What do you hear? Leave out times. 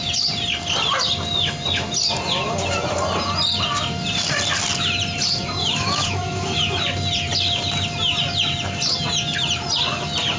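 Chickens clucking and calling, with many short high chirps throughout and a faint steady tone underneath.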